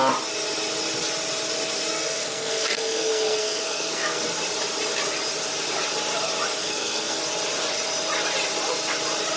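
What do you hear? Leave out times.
Pencil scratching marking lines on a round wooden log, with steel rule and square sliding and tapping on the wood, over a steady electrical hum.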